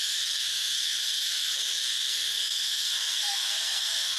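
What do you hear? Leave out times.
Cicada singing: a loud, steady, unbroken high-pitched buzz that holds the same pitch and level.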